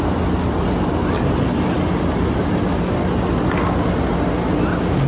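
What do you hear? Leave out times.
A car driving, with steady engine hum and road noise.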